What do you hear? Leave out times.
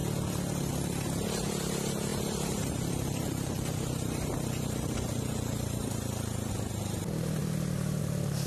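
Motorcycle engine running while riding in traffic.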